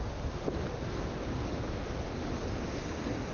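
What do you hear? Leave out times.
Breaking surf churning and washing close around the microphone.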